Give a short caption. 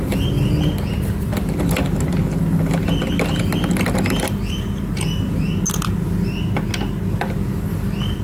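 Screwdriver working a screw inside a lawnmower's plastic air filter housing: scattered small clicks and scrapes of metal on plastic.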